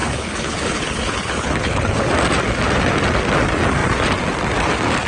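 Motorcycle engine running while riding, with wind rushing over the microphone; the noise swells a little about two seconds in.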